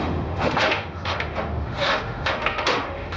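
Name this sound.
ratchet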